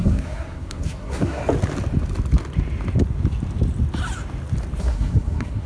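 Wind buffeting the microphone as a fluctuating low rumble, with scattered light clicks and rustles from handling.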